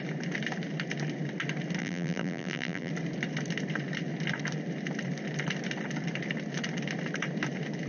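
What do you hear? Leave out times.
Underwater ambience: a steady hiss of water noise thick with tiny crackling clicks.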